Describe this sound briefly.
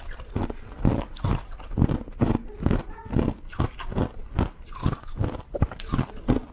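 Thin, hollow ice cubes crunching and cracking as they are bitten and chewed: many sharp crunches in quick succession.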